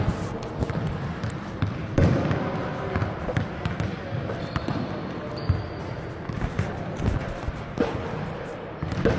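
Basketballs bouncing on a hardwood gym floor: irregular thuds, the loudest about one and a half seconds in and near the end.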